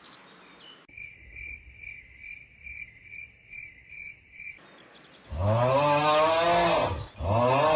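Crickets chirping, about three even chirps a second, starting and stopping abruptly. Then two long, loud, low drawn-out calls, each sliding up in pitch at its start.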